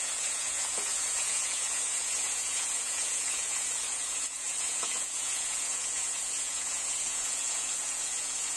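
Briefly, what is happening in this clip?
Marinated fish steaks frying in hot oil in a kadhai: a steady sizzle with a few small pops.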